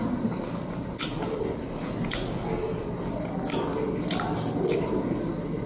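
Someone eating ber (Indian jujube) fruit: quiet chewing and mouth sounds, with about half a dozen short, sharp clicks scattered through.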